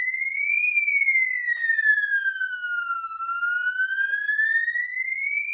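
Fire alarm notification appliance sounding an evacuation signal from a Firelite addressable panel's drill function: one loud siren tone that slowly rises, falls and rises again, about two and a half seconds each way.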